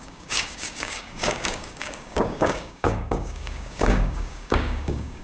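Paper and cardboard folders rustling as they are handled and flung onto a cluttered table, with several dull thuds as they land.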